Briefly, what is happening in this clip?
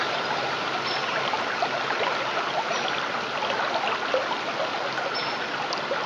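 Running stream water trickling and splashing.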